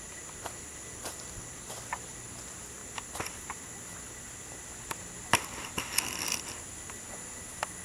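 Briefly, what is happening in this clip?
Steady, high-pitched drone of an insect chorus.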